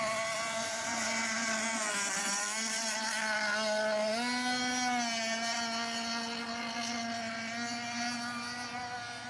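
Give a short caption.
Radio-controlled boat's motor running on the water: a steady, high-pitched whine over a hiss.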